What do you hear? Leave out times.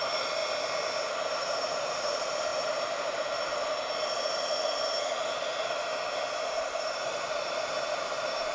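Craft heat gun running steadily, a continuous blowing rush with a steady hum and a high whine, melting thick spots of wax off a waxed canvas.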